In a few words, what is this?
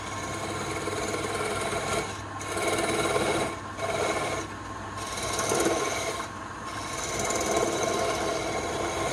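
wood lathe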